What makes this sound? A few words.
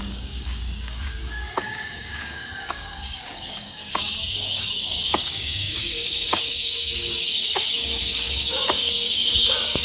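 insects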